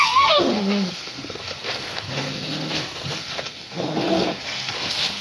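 Great Pyrenees dogs vocalizing in play: a whine that slides down in pitch over about a second at the start, then two short low growls in the middle.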